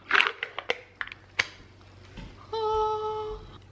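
Foil seal being peeled off a plastic tub of vanilla frosting: a short crinkling tear in the first second, then a few light clicks. Near the end, a steady held tone lasting about a second.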